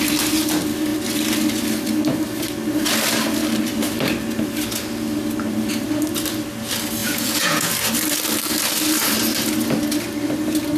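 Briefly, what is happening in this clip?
Gloved hand pulling old magnolia leaves and soggy sphagnum moss out of a terrarium's substrate: irregular rustling and crackling in uneven clusters. A steady low hum runs underneath.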